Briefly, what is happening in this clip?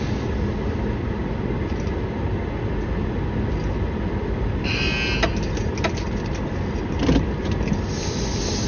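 Ryko automatic car wash heard from inside the car: water spray and wash machinery running steadily.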